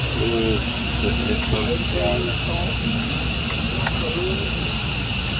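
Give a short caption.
Steady outdoor background noise.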